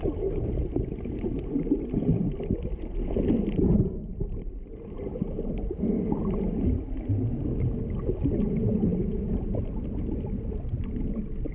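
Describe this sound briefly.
Muffled underwater sound from a camera in its waterproof housing.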